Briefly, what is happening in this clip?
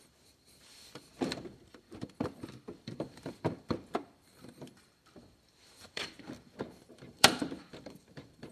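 Irregular knocks, taps and thuds of a plastic BMW 5 Series M Sport front bumper cover being handled and offered up to the front of the car.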